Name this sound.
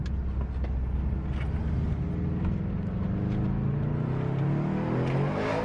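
car engine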